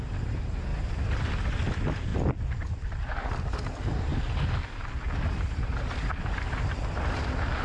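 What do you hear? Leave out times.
Wind rushing over a helmet-mounted camera's microphone, mixed with a mountain bike's tyres rolling fast over a dry dirt trail, with frequent short knocks and rattles over bumps.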